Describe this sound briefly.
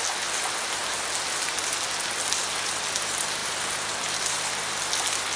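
Steady rain falling in an even hiss.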